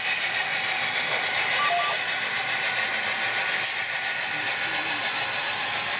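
Steady engine drone from an HO-scale model diesel locomotive's sound decoder, run through its small onboard speaker, with two brief hisses about three and a half seconds in.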